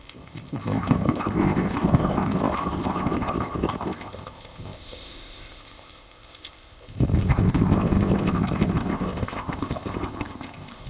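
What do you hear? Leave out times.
Scuba diver's regulator breathing underwater.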